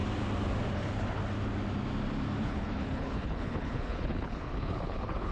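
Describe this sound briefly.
BMW G 310 GS single-cylinder motorcycle engine running under way.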